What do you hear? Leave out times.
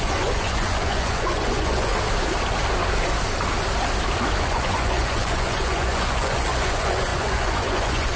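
Steady rushing noise of running water.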